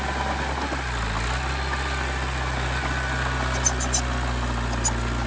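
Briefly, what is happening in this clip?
Heavy diesel engine of an earthmoving machine running steadily.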